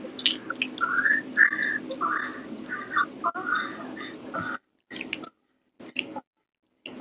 Sound effects > Human sounds and actions
Rubbing, licking, and sucking a girl's vagina! Moaning and fucking included.